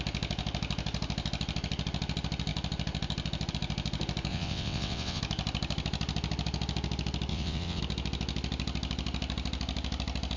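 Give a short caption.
John Deere 420 crawler's two-cylinder all-fuel engine, running on petrol, just started.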